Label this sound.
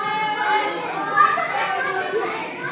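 children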